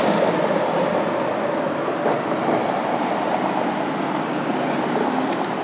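Road traffic passing on the interstate. It is a steady rush of tyre and engine noise that fades slowly as a vehicle moves away.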